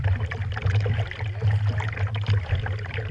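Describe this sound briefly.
Small waves sloshing and lapping against a stand-up jet ski's hull and a camera at the waterline, uneven and continuous, over a steady low rumble.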